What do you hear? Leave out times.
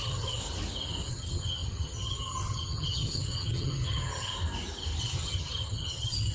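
Steady insect chirring, high and continuous, over a low rumble that swells and fades, with a few faint knocks.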